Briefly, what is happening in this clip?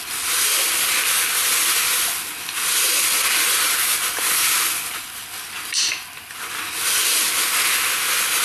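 Small steel spanners worked on two nuts locked against each other on a threaded rod: faint metallic scraping and clinking.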